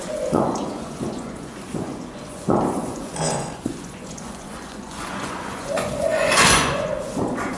Via 1° Maggio, Bernate VA, Italia - Fattoria con oche e piccioni e mucche
Bernate VA, Italy, 11 December 2018, 14:56